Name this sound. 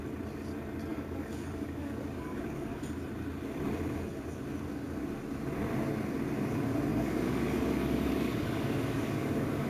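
bus engine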